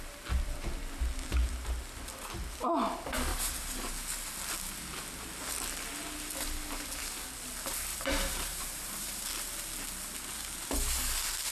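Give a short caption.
Zucchini slices sizzling steadily on a hot tabletop griddle, with scattered sharp clicks and taps.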